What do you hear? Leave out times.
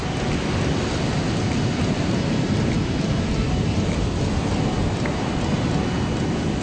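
Wind buffeting the microphone over the wash of breaking surf, a steady low rush with no let-up.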